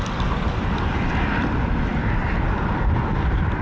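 Steady low rumble of passing traffic.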